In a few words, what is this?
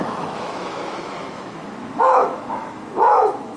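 dog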